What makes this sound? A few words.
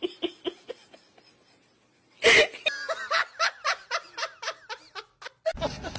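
laughter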